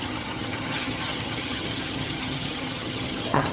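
Marinated chicken pieces sizzling as they are tipped into hot oil in a frying pan, a steady hiss that grows stronger about half a second in. A single sharp knock near the end.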